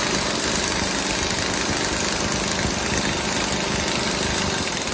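Hans 86110 3/4-inch-drive twin-hammer air impact wrench running flat out against a torque-test joint, trigger held down. Its rapid hammer blows blend into one loud, steady, continuous din along with the air exhaust.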